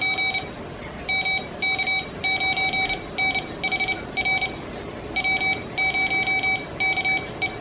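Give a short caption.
Arduino-based Morse code tutor sending random amateur radio call signs in Morse code at 24 words per minute through a small loudspeaker. A single-pitched beep is keyed on and off in dots and dashes, grouped into call signs with short pauses between them.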